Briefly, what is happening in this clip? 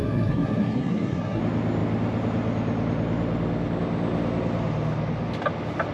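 Cab of a Scania P410 truck: the diesel engine running.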